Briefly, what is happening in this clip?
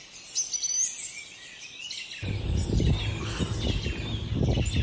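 Many small birds chirping and singing.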